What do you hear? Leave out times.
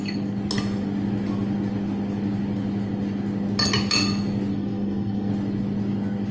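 Metal spoon clinking against a ceramic bowl while scooping filling for siopao.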